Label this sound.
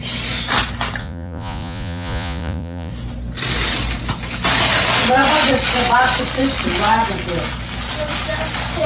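voice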